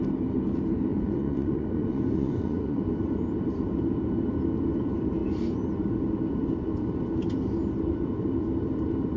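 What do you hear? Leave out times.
Steady drone inside the cabin of a Boeing 737 MAX 8 with its CFM LEAP-1B engines running on the ground.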